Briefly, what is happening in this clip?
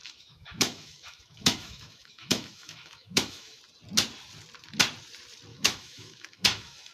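A long wooden stick beating dried bean plants on sacking to thresh the beans from their pods.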